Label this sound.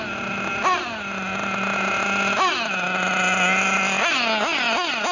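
nitro RC engine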